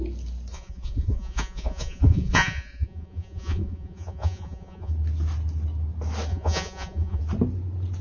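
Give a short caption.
Silicone spatula stirring a thick, wet gochujang sauce in a stainless steel bowl.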